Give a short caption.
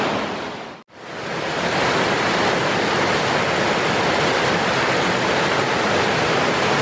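Whitewater rapids and falls on the River Tees, water rushing and tumbling over rocks in a loud, steady roar.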